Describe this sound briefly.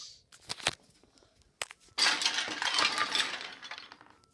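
Toy pieces, a toy house and small toy cars, clattering and tumbling as they are knocked down and swept about by hand in a pretend tornado. The clatter comes in bursts.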